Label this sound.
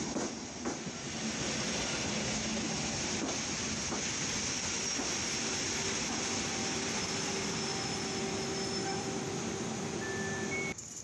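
electric train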